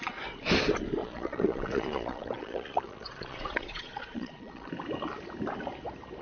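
Wading steps sloshing and splashing through shallow water and mud among weeds. Small irregular splashes run throughout, the loudest a little over half a second in.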